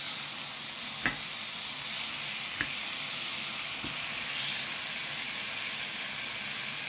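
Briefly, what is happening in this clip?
Whole tomatoes sizzling steadily in hot oil in a frying pan, being turned with a metal spatula.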